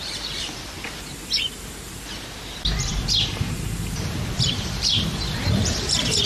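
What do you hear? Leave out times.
Male house sparrow chirping.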